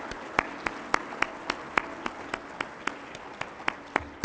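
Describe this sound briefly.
Audience applauding.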